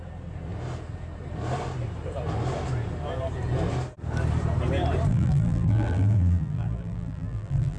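Mercedes-Benz C63 AMG's 6.2-litre V8 through an iPE aftermarket exhaust, revved while the car stands still: a run of quick throttle blips rising and falling in the first half, then longer, louder revs after a sudden break about three and a half seconds in.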